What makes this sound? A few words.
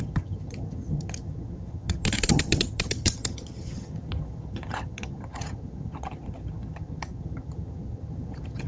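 plastic packaging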